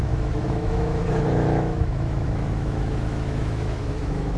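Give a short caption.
Husqvarna Nuda 900's parallel-twin engine heard from on board while riding, revving up in pitch and easing off again and again as the rider accelerates and backs off, over a steady rush of wind and road noise.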